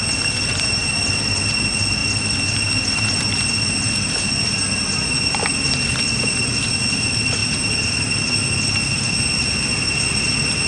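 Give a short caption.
Steady outdoor background: a constant high-pitched whine over a low rumble.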